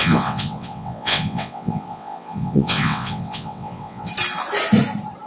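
A steel ladle scraping and knocking against a metal kadai as it stirs through gravy, in about five separate strokes.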